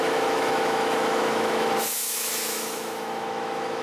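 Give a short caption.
Pullman-Standard R46 subway car standing at a platform, its equipment giving a steady hum with several fixed tones.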